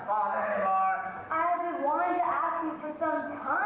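Speech only: a man's voice delivering stage lines, picked up from the audience in a school auditorium.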